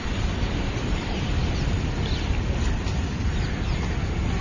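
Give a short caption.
Steady noise of city road traffic, engines humming under a dense wash of sound.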